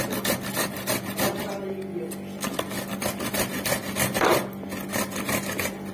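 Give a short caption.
Cucumber being grated on a metal hand grater.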